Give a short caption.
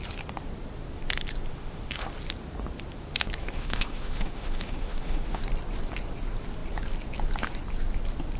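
A white Pomeranian biting and chewing a piece of beef rib meat held to its mouth, picked up close: a dense, steady run of small chewing and biting clicks.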